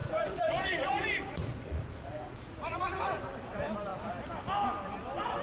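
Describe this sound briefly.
Football players shouting and calling to each other on the pitch.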